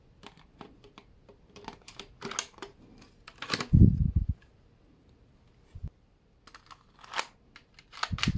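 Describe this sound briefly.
LEGO-brick toy guns being reloaded by hand: a string of sharp plastic clicks and clacks as bricks, bolts and magazines are worked.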